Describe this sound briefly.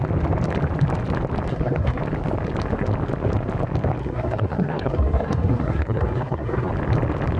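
Chicken thighs sizzling in a frying pan, a steady high hiss.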